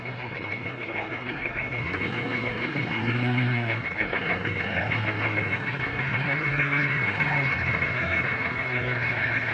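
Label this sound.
truck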